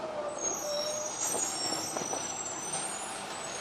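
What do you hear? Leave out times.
City bus running, heard from inside, with engine and road noise and some whine.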